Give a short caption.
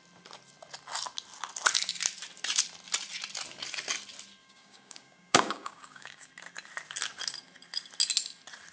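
Thin foil wrapper of a Kinder Surprise chocolate egg crinkling and tearing as it is peeled off by hand, in runs of crackly rustles.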